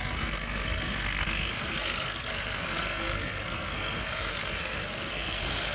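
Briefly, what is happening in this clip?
Rice combine harvester's engine running steadily as the machine drives slowly along the field, with a steady high whine over the low rumble.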